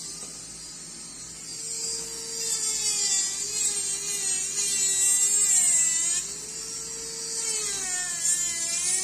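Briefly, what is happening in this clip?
Dental lab micromotor handpiece spinning a cone-shaped bur against the acrylic of an upper orthodontic retainer, trimming and finishing it. A steady high whine whose pitch wavers up and down as the bur bites into the plastic.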